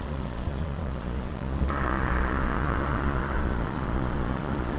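Outdoor ambience of distant road traffic over a low rumble. About two seconds in, the background changes abruptly to a louder hiss that slowly fades.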